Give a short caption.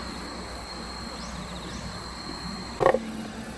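Insects droning in one steady high tone.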